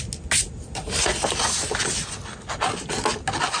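Paper being pressed and smoothed down by hand on a tabletop while gluing: soft rubbing and rustling, with a sharp tap about a second in and a fainter one near the end.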